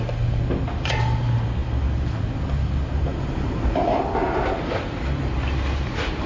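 Metal spatula scraping and clinking against a large aluminium wok while stirring coconut cream and fermented soybean paste, with a few sharp clinks, one ringing briefly. Under it runs a steady low rumble.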